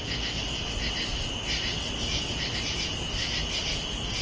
Soundscapes > Urban
AMBSubn-Summer Hot Summer Night in Backyard, cicadas, crickets, midnight QCF Cincinnati Ohio Sony D100
Hot summer night in the neighborhood - cicadas, crickets, dogs, passing traffic, AC fan hum. Midnight, late July, Cincinnati, Ohio
neighborhood, summer